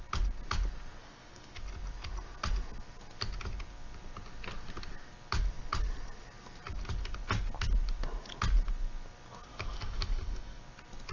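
Irregular clicking and tapping on a computer keyboard and mouse, about one or two sharp clicks a second over low dull thumps on the desk, as a list is randomized over and over.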